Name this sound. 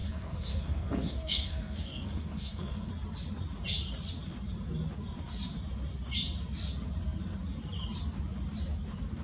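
birds and insects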